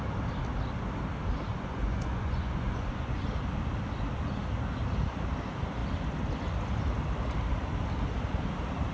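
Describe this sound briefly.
Steady city traffic noise: a low rumble of cars and engines from nearby roads.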